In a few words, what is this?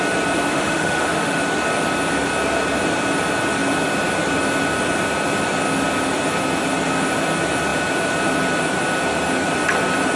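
background hiss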